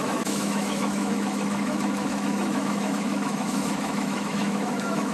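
Steady low hum of a running machine, with brief rustles of a plastic bag and sesame seeds poured through a funnel.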